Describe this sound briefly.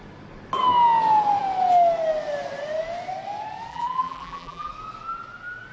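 Fire engine siren wailing.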